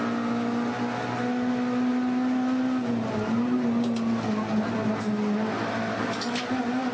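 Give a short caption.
Honda Civic Type R's 2.0-litre four-cylinder engine at high revs under hard throttle, heard from inside the cabin. The pitch holds high and dips briefly and climbs again many times through the run.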